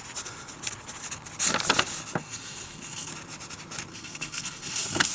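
Hand-writing on a paper sign-in sheet: the writing tip scratching and rubbing across the paper in short strokes, with a few louder strokes about two seconds in and near the end.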